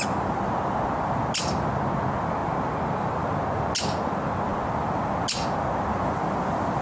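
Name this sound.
woodpecker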